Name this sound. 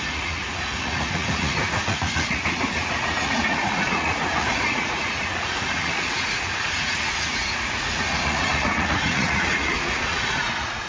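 passenger train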